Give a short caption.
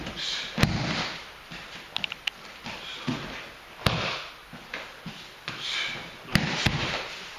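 Aikido breakfalls on a padded tatami mat.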